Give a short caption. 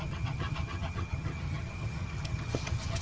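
Shetland sheepdog panting close by.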